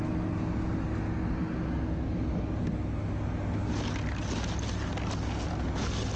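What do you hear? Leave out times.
Motor vehicle engine running steadily, a loud low drone with road or running noise over it.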